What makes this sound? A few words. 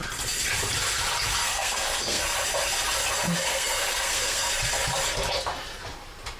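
water tap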